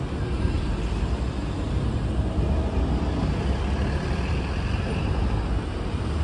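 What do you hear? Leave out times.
City street traffic: cars and taxis passing close by, a steady low rumble of engines and tyres.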